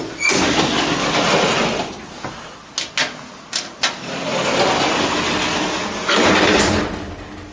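Elevator doors sliding in several noisy stretches, the loudest about six seconds in, with a few sharp clicks around two and a half to three and a half seconds in as a cab button is pressed.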